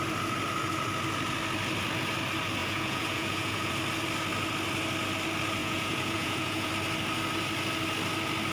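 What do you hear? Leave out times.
A tubewell pump running with a steady machine hum, while water gushes from its outlet pipe into a concrete tank and rushes down the irrigation channels.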